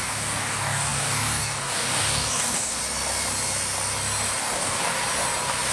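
Blade mCP X micro collective-pitch RC helicopter in flight, its small electric motors giving a thin high whine that wavers up and down in pitch as it manoeuvres, over a steady background rush.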